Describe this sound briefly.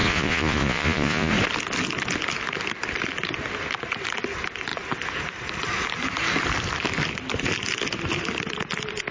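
Steady rain falling on a wet road.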